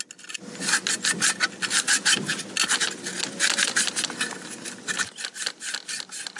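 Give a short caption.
Cloth rags scrubbing loosened rust off the wet, pitted steel plate of a WWI German infantry shield in quick back-and-forth strokes.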